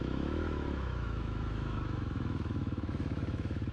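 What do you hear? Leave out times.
KTM 250 EXC-F Six Days' single-cylinder four-stroke engine running on a trail ride.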